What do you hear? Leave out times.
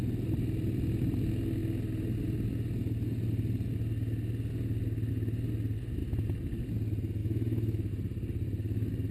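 A 2004 Honda Recon 250 ATV's single-cylinder four-stroke engine running steadily as the quad rides along a dirt trail.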